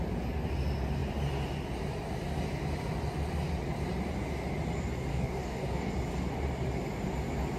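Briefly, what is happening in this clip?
Singapore MRT train running between stations, heard from inside the car: a steady rumble of wheels and motors.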